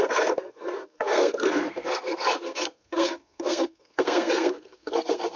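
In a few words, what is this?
hive tool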